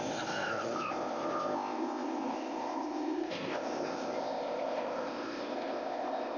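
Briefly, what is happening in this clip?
Cars launching from a standing start in a street drag race: the engines hold steady on the line.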